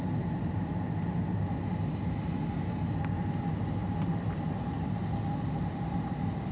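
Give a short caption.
Jet airliner cabin noise during the climb after take-off: a steady heavy rumble of engines and airflow, with a high tone that slowly sinks in pitch.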